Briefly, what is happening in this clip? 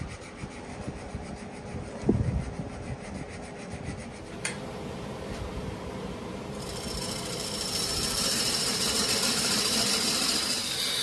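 Wood lathe spinning a live-edge oak vase while it is worked by hand: abrasive rubbing against the spinning wood, and a turning tool cutting shavings.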